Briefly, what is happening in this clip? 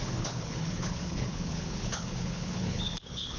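Steady low rumble of road traffic with engine hum, with scattered light clicks.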